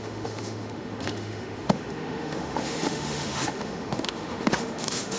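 Shrink-wrapped cardboard hobby boxes being slid out of and shifted around a stack, with scraping and a series of short knocks and taps, over a faint low hum.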